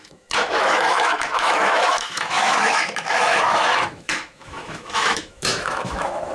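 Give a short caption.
Fingerboard wheels rolling and scraping over wooden ramps, broken by many sharp clacks as the board pops, lands and hits the ramp edges.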